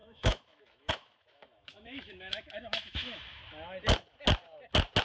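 Handgun shots fired in a run of about eight: two early on, fainter ones about halfway, then two quick pairs near the end.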